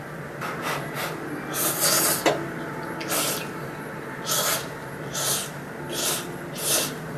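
A person slurping instant ramen noodles from a cup with chopsticks: a string of about ten short sucking slurps, with a longer draw about two seconds in.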